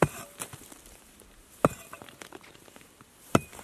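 Pickaxe striking soft rock three times, about a second and a half apart, each blow followed by a short clatter of loosened chips.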